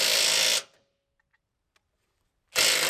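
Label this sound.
power wrench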